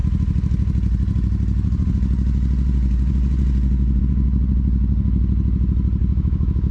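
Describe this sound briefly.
Royal Enfield Super Meteor 650 parallel-twin breathing through a Rhino Racing aftermarket exhaust.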